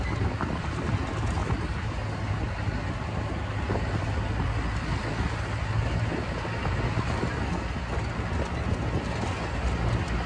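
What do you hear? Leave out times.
Safari vehicle driving, its engine and road rumble steady and low, with wind buffeting the microphone.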